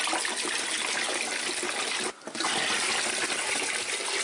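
Water poured out of canning jars of cucumbers into a larger vessel, gushing steadily. It breaks off briefly a little under two and a half seconds in, then resumes.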